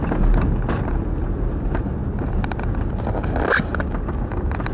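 Road and engine noise inside a Jeep's cabin while it is driving, a steady low rumble with scattered light clicks and rattles. About three and a half seconds in there is one brief, louder sound.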